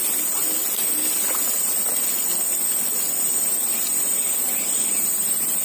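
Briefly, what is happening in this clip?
A steady high-pitched insect chorus, with a few faint ticks.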